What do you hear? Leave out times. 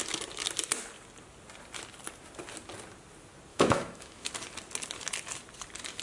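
Cardboard toy box and clear plastic packaging being handled and opened: irregular crinkling and rustling of plastic and scraping of cardboard.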